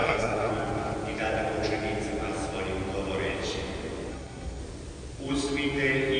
St. Sebastian, Ackerstraße, Berlin, Deutschland - St. Sebastian church, Ackerstraße, Berlin - Croatian mass.
St. Sebastian church, Ackerstraße, Berlin - Croatian mass. Priest and believers.
[I used an MD recorder with binaural microphones Soundman OKM II AVPOP A3]
Berlin, Deutschland, European Union, 10 January, 17:20